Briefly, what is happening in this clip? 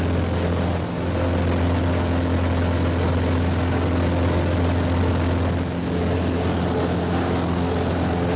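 Single-engine floatplane's piston engine and propeller running steadily at high power, heard from inside the cabin during the takeoff from the water and the climb-out.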